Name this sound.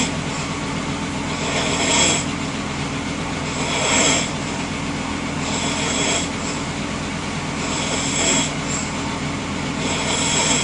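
snoring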